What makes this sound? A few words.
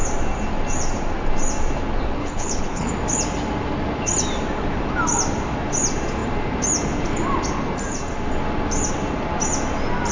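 bird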